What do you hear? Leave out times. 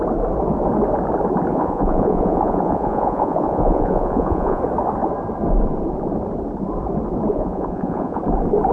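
Muffled underwater sound of a swimmer in a pool: a steady bubbling churn of water, with a few dull low thumps.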